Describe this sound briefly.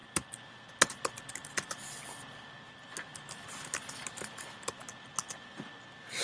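Typing on a computer keyboard: irregular key clicks as a short search phrase is typed.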